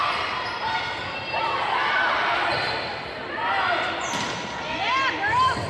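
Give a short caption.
Volleyball rally in a school gym.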